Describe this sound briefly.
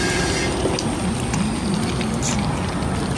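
A crowd of cats eating raw minced chicken: wet chewing and smacking with many small clicks of teeth on meat.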